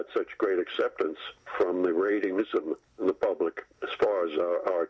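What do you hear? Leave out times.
A person talking steadily over a telephone line.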